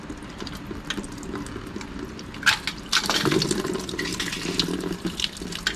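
Pink engine coolant pouring and dripping out of the opened thermostat housing and lower hose connection as the coolant drains, with light metal clicks.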